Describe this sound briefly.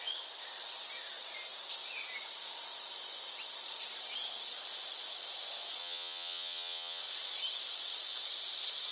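A steady high insect chorus.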